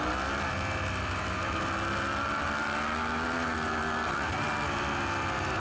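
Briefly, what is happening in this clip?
Onboard sound of a Yamaha R1 racing superbike's inline-four engine at race speed, loud, its pitch climbing steadily as it pulls through a gear.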